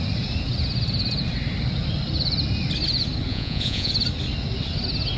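A cricket chirping in short pulsed trills, high-pitched and evenly spaced about once a second, over a faint low rumble.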